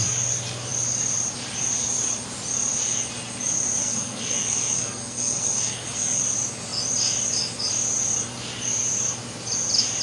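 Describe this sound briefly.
Night insects, crickets, chirping.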